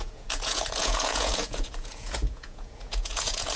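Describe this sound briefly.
Foil wrappers of Panini Prizm football jumbo card packs crinkling and tearing as they are ripped open by hand.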